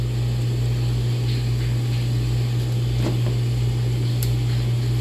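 Philco air fryer running empty as it heats up: a steady low hum from its fan motor with a rush of air, which is bem silenciosa (very quiet).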